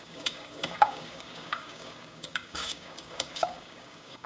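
Silicone spatula stirring a thick tomato mixture in a stainless steel saucepan, with irregular light scrapes and taps against the pot.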